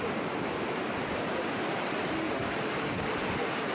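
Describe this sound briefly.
Steady rush of a stream tumbling down rocky cascades and small waterfalls.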